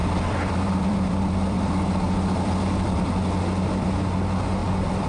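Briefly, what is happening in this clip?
Engine and road noise of a car cruising on a highway, heard from inside the cabin.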